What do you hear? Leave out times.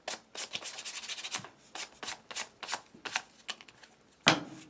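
Sandpaper rubbed back and forth on the edges of a leather wallet.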